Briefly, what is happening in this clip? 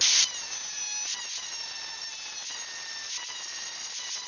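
Angle grinder with an abrasive disc grinding down a welded, built-up steel block.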